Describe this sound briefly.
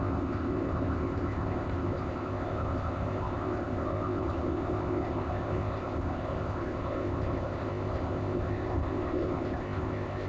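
Yarra Trams A2-class tram running along the track, heard from inside at the front: a steady rumble of wheels on rail with a few faint steady tones above it.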